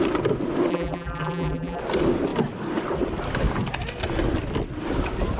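Rowing eight under way at race pace. The splash of the oars in the water and the clunk of the oarlocks and seats rise and fall with each stroke, with wind buffeting the microphone.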